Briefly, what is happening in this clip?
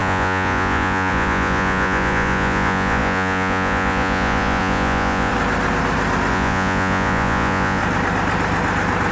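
The engine of a homemade circular sawmill, fitted with two upright mufflers, running steadily under no load while it drives a large circular saw blade spinning free. This is the mill's first start-up.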